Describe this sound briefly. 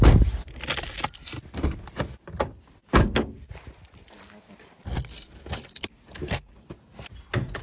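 A run of sharp clicks, knocks and rattles from a car door and keys being handled, with keys jangling and a few louder thumps.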